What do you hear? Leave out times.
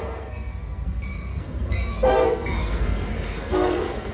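Amtrak F59PHI diesel locomotive's air horn.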